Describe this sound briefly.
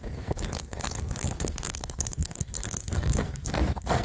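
Fingernails scratching, scraping and rubbing a fabric baseball cap and its beaded rhinestone appliqué, in quick, dry, irregular strokes close to the microphone.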